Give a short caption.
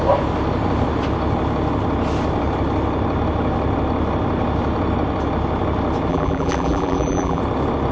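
Caterpillar C9 inline-six diesel of a 2004 Neoplan AN459 articulated transit bus, heard on board as the bus drives.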